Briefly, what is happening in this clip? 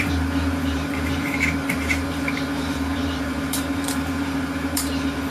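Metal knife and fork cutting through a stack of pancakes on a wooden plate, with a few sharp clicks and scrapes of the cutlery against the plate over a steady low hum.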